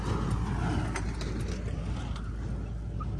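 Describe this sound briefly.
Tractor engine running steadily while a New Holland small square baler works the straw.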